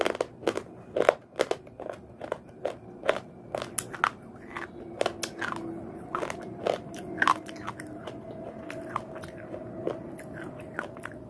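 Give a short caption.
Slate pencil being bitten and chewed close to the microphone: sharp, irregular crunches of brittle slate, many in quick succession.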